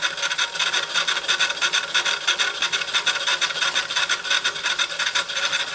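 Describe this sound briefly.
Small brass model steam engine with two double-acting cylinders, running on steam from its boiler.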